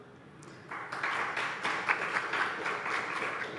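Audience applauding, beginning about half a second in: many hands clapping together.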